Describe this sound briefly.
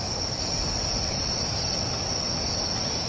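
Evening chorus of crickets: a steady, unbroken high chirring.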